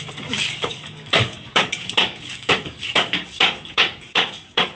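Big knife chopping into a sailfish at the base of its dorsal fin: a run of about a dozen sharp hacks, roughly three a second, starting about a second in, as the fish is butchered.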